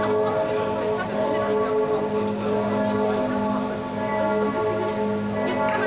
Hühnermarkt, Frankfurt am Main, Deutschland - 14th of August 2018 Teil 4
Walk through rather silent pathways, talk about the opening and that many yards will be closed then, a guide is talking about the new 'old town' as disneyland and the inhabitants of the city. Talking about the Hühnermarkt and Friedrich Stolze who reminds of Marx - another guide is talking about the Goethe-Haus, that is not original in a double sense and about Struwelpeter, the upcoming museum that reminds of this figure, that is 'coming back' to the 'old town', bells are tolling. Binaural recording.